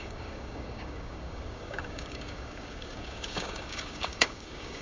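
Steady low rumble of wind on the microphone over moving water, with a few short sharp clicks in the second half, the loudest about four and a half seconds in.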